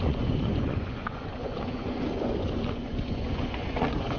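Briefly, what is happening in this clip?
Mountain bike riding down a dirt singletrack: a steady rush of wind on the microphone, with tyres rolling over dirt and rocks and the bike rattling and knocking over the bumps.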